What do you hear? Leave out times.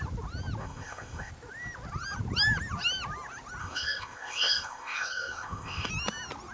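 A litter of 18-day-old Dalmatian puppies whimpering and squealing together: many short, high, rising-and-falling cries overlapping almost without pause.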